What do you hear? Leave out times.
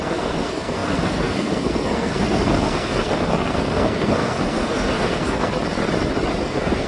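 Rough sea surf, waves breaking and washing in as a steady rushing noise.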